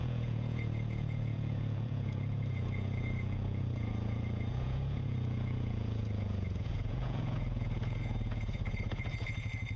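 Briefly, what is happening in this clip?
Off-road vehicle's engine running at low revs, rising and falling slightly in pitch, as it creeps down a rough dirt trail.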